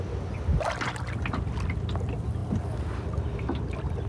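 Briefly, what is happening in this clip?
Kayak paddle dipping into calm sea water.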